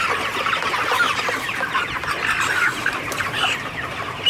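A large flock of broiler chickens clucking, many birds calling over one another in a continuous chatter, with one louder call near the end.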